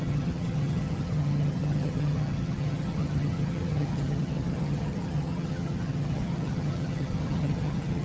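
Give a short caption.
A steady low rumble with no clear rhythm or change.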